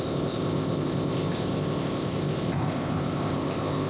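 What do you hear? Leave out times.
Steady machine hum made of several steady tones, with a few faint clicks of a metal fork against a ceramic bowl.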